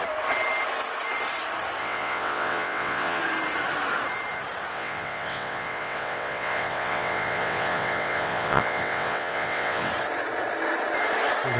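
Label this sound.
reversing alarm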